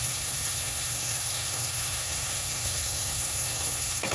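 Battered chicken pieces deep-frying in hot vegetable oil in a skillet: a steady sizzling hiss, with a few sharp clicks near the end.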